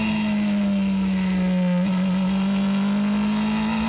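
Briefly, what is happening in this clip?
Norma prototype race car engine heard from the cockpit, running flat out with a steady high note.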